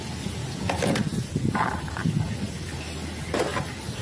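Mud-coated plastic toys being handled and picked up, with a few light plastic knocks, one about a second in and another near the end, and soft scraping between them.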